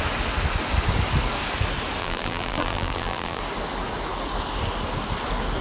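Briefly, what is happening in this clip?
Steady rushing outdoor noise of wind and traffic.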